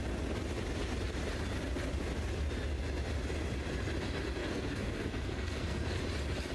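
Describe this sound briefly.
Mixed freight train of tank cars and open gondolas rolling past: a steady rumble of steel wheels on the rails that holds even throughout.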